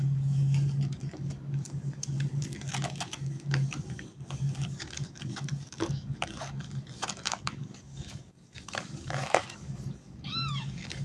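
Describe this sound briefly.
Newborn kittens nursing on their mother: two short, high squeaky mews that rise and fall, amid soft rustling and small clicks as they shift about on a crinkly absorbent pad, over a low steady purr that comes and goes.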